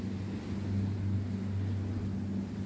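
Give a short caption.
Cruiser's Volvo Penta inboard engine running steadily under way: a constant low hum with no change in speed.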